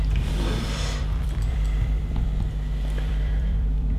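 A page of a paper instruction booklet being turned and smoothed down, a soft rustle in the first second. Under it runs a steady low electrical hum, with a few faint clicks of loose LEGO pieces.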